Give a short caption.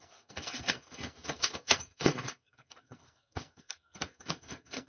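Thin galvanized sheet metal being handled and worked by hand, with hand tools set down on it: irregular bursts of sharp clicks, taps and light knocks.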